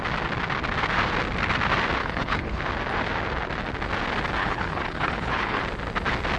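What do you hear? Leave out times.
Wind rushing over the microphone of a camera riding on a mountain bike, with the steady crunch and rattle of tyres rolling over a gravel track.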